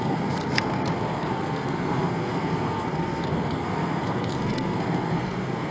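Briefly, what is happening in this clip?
Steady road and engine noise of a moving car, heard from inside the cabin.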